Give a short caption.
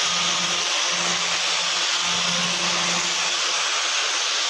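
Angle grinder with a sanding disc running steadily as it sands a pine box, with a low hum that comes and goes as the disc presses on the wood.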